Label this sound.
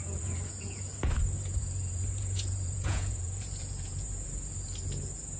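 wooden plank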